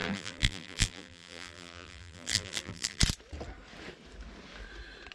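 Twigs and tinder being handled at a small wood stove: rustling and crinkling, with about six sharp snaps or clicks in the middle.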